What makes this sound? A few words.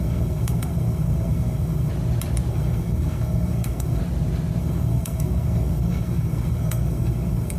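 push button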